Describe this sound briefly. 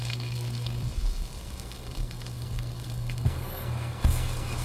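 Induction cooktop humming steadily under a pan.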